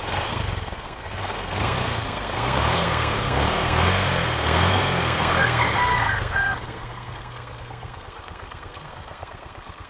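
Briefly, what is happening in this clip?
Honda TMX 125 Alpha's single-cylinder four-stroke engine idling steadily.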